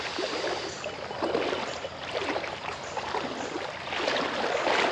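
Water sloshing and swishing as someone wades through a shallow river, in a few slow surges.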